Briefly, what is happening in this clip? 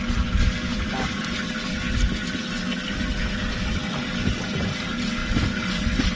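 A small electric motor on a bass boat humming at a steady, even pitch, with water sloshing and an irregular low rumble underneath.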